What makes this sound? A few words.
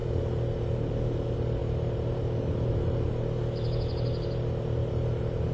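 hum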